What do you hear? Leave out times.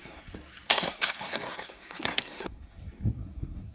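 Footsteps crunching on loose rock and gravel.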